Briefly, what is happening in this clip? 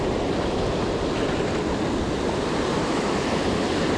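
Ocean surf breaking and washing up over the sand in a steady wash, with wind noise on the microphone.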